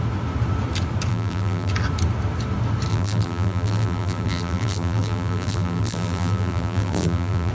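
Scattered light metallic clicks and ticks of hand tools being handled, a pair of pliers and a small screwdriver bit, with one sharper click about three-quarters of the way through, over a low steady hum.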